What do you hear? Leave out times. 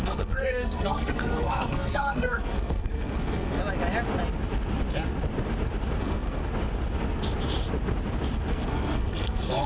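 Car driving at road speed, heard from inside the cabin: a steady low rumble of tyre, road and engine noise.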